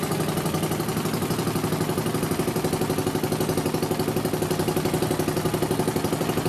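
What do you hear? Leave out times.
An early single-cylinder outboard rowboat motor running steadily at one speed in a test tank, its propeller churning the water.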